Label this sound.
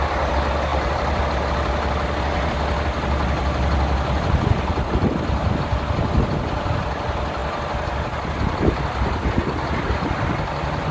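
dump truck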